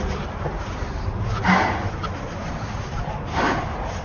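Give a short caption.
A cyclist breathing hard.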